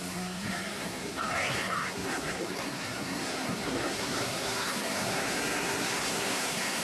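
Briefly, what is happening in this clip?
Sea surf crashing and rushing over rocks, loud and unbroken.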